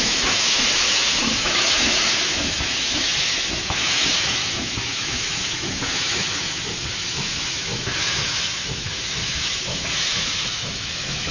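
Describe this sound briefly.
Steam locomotive setting off with its cylinder drain cocks open, giving a loud, steady hiss of escaping steam.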